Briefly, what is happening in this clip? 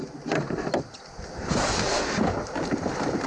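Handling a large northern pike on a molded plastic boat deck.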